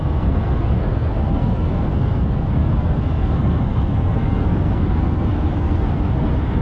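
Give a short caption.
Kenworth cab-over truck's Cummins diesel running steadily under load as it climbs a range with a double trailer set, heard from outside the cab window with heavy road and wind noise.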